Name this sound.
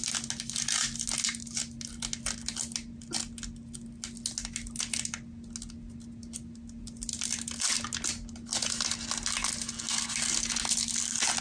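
foil wrapper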